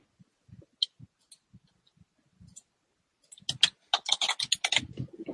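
Computer keyboard being typed on: a few faint single key clicks, then a quick run of key clicks about three and a half seconds in.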